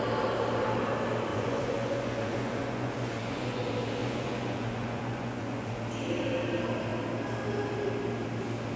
The University of Texas at Austin, Austin, TX, USA - PCL Stairwell/Library Cellphone Zone
Recorded on the 6th floor of the Library stairwell, capturing students talking on their cellphones below. Equipment: Marantz PMD661 and a stereo pair of DPA 4060s.